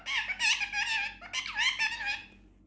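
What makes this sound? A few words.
parakeet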